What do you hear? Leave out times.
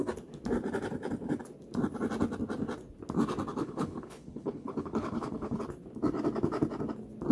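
Scratch-off lottery ticket (Colossal Cash) being scratched by hand, rapid rubbing strokes on the coating.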